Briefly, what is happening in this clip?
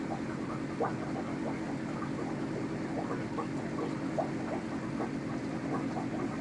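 Aquarium pump humming steadily, with a constant fine crackle of water bubbling and trickling.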